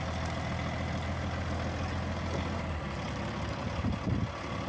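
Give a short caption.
A 2006 Sterling AT9500 truck-tractor's diesel engine idles steadily and grows gradually louder.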